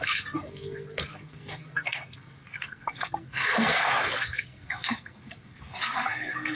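Shallow, muddy pond water sloshing and splashing in short, scattered bursts as hands feel through it for fish, the loudest splash about three and a half seconds in.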